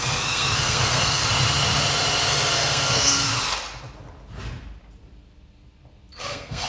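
Cordless drill running steadily for about four seconds as a small pilot bit bores through a wooden stop into the board beneath, then stopping. A few faint, brief handling noises follow near the end.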